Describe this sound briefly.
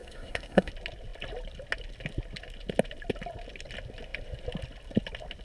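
Underwater ambience picked up by a submerged camera: a steady wash of water noise with many scattered sharp clicks and ticks, a few of them much louder.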